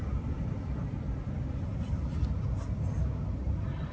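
Loud, heavy low rumble of wind and car road noise buffeting a phone microphone in a moving car. It starts suddenly just after a brief falling sound near the start.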